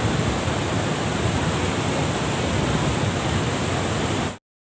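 Waterfall rushing, a steady noise of falling water that cuts off suddenly near the end.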